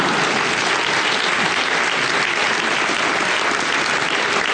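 An audience applauding steadily, dense clapping from many hands.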